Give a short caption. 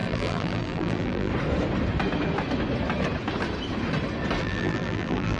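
Freight train cars (tank cars and covered hoppers) rolling past, their wheels clicking over rail joints in a busy clickety-clack over a steady rumble.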